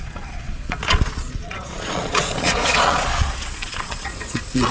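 Scattered clicks and knocks of hand work on a motorcycle, with voices in the background.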